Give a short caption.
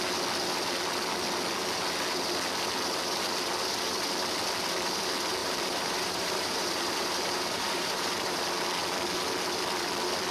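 Steady, unchanging engine drone with a hiss over it and a few faint steady hum tones.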